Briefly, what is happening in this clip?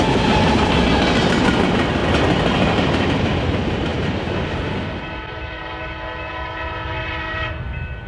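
Freight cars rolling past at close range: steel wheels rumbling and clacking rhythmically over the rail joints.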